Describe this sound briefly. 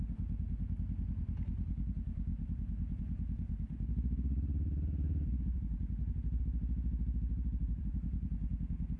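Honda CB500X parallel-twin engine heard close at its LeoVince LV10 slip-on exhaust.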